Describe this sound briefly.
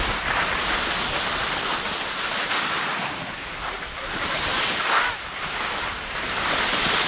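Skis scraping over firm, cut-up snow through a series of turns.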